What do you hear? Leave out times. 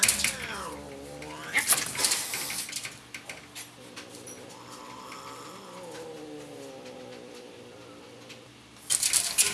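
Cats yowling at each other through a screen door: several long, wavering, drawn-out howls in turn. Between them come short bursts of the screen door rattling as a cat paws at it.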